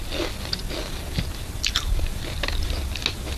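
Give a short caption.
Crunchy packaged snack chips bitten and chewed: an irregular run of sharp crunches.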